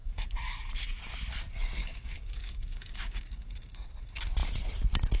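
Wet cast net rustling and scraping against the boat's side as a stingray is worked free of the mesh, with a few louder knocks about four and a half seconds in.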